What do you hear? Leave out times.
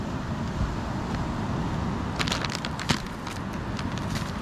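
Steady wind noise on the microphone with surf in the background. At intervals comes the crinkle of plastic instant-coffee sachets and their pouch being handled.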